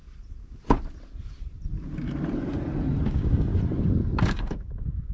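VW Crafter van's sliding side door being opened: a sharp click of the handle releasing the latch about half a second in, the door rolling back along its runner, and a knock as it reaches its open stop near the end.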